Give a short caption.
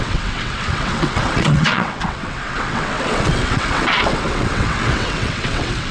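Water sloshing and lapping around a small fishing boat, with a few sharp knocks.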